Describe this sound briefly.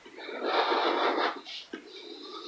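Scratch-off lottery ticket being scraped with a handheld scratcher: faint rasping scrapes in strokes.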